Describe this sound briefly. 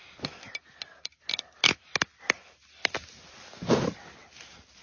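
A knife slitting a big rubber balloon and the rubber being peeled off the ball of ice frozen inside it: scattered short scrapes and snaps of stretched rubber.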